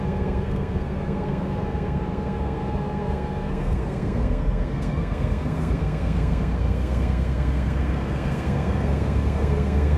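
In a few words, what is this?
bus engine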